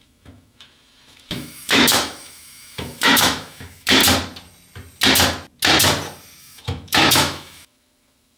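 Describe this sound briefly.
Nail gun firing nails into MDF trim.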